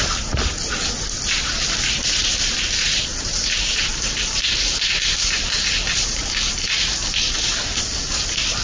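Thin waterfall spilling off a rock overhang into a shallow pool: a steady high hiss with irregular patter and drips like rain. One footstep on dirt about half a second in.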